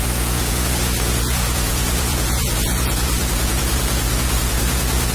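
Steady hiss with a low electrical hum beneath it: recording noise, with no other sound standing out.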